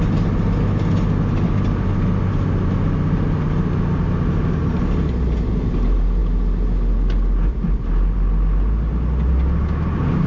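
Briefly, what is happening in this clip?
1994 Dodge Ram's 5.9-litre Cummins inline-six turbodiesel heard from inside the cab while plowing, revving up and settling back several times.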